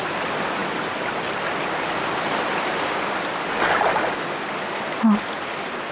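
Steady rush of flowing river water, with a short splash about three and a half seconds in and a brief, sharp sound about a second later, the loudest thing here.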